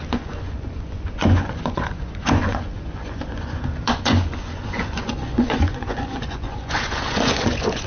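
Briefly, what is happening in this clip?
A cardboard lens box being handled and opened.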